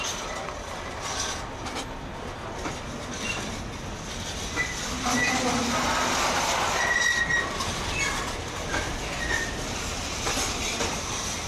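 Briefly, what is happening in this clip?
Freightliner bogie coal hopper wagons (HHA type) rolling steadily past.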